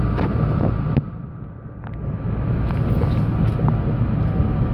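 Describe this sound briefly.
Electric commuter train heard from inside the passenger car: steady rumble of wheels on rail, with a faint whine that falls in pitch as the train slows into a station.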